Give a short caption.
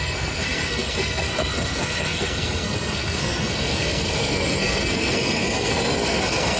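Train rolling past on the track: steady low rumble of wheels on rail with faint high squealing tones.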